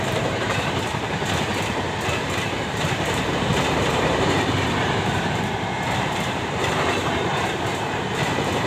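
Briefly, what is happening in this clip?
Express train's passenger coaches rushing past at full speed, wheels clattering over the rail joints.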